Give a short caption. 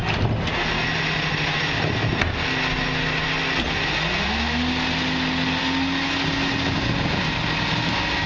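Garbage truck's diesel engine idling.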